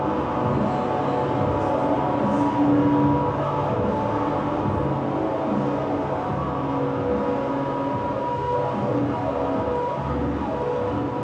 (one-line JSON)
{"title": "Centralna Postaja, Koroška cesta, Maribor - sonic fragment from performance Bič božji", "date": "2014-06-25 21:38:00", "latitude": "46.56", "longitude": "15.64", "altitude": "270", "timezone": "Europe/Ljubljana"}